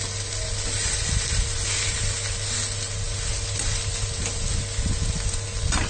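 Semolina uttapam sizzling steadily in oil in a nonstick frying pan, with a steel spatula lifting its edge partway through and a single sharp click about five and a half seconds in.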